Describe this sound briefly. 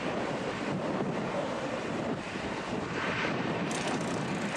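Boeing 737-800's twin CFM56-7B jet engines running at low taxi power, a steady rushing noise with some wind on the microphone.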